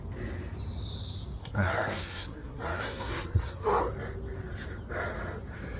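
A man breathing hard after a high-intensity round of jump squats and jumping lunges, with about four loud, gasping breaths in the second half. A short high falling chirp comes about half a second in.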